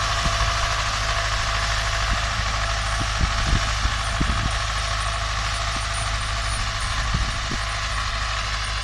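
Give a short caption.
Farm tractor engine running steadily under load as it pulls a mounted plough through the soil, growing fainter as it moves away.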